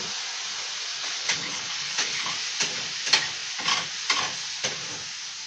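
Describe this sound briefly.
Ground pork, beans and potatoes sizzling in a frying pan on a gas stove while a spatula stirs them, scraping and clacking against the pan many times at an irregular pace.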